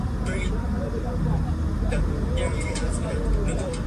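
Street noise heard from inside a parked car: a steady low rumble of traffic with indistinct voices from outside. A few faint high ticks come through in the first three seconds.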